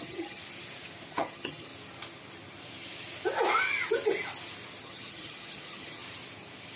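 Chicken pieces sizzling as they fry in hot oil in a wok, with a few sharp clinks of the metal ladle early on. There is a short vocal sound about halfway through.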